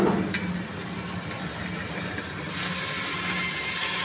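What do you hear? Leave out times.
Electric meat band saw running with a steady hum while its blade cuts through a frozen fish head.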